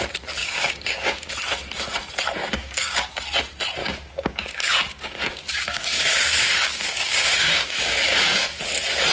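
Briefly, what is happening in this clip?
Thick, fluffy freezer frost (grown with a humidifier) being crunched and scraped: a dense run of crackles.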